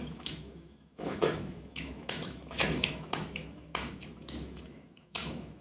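Fingers wiping curry off a stainless steel plate, then licking and lip-smacking while eating from the fingers: a string of short, wet clicks and smacks.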